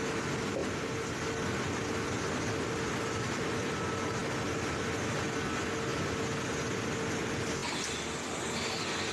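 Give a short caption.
Steady, loud machinery noise of an aluminium ingot casting conveyor and the plant around it.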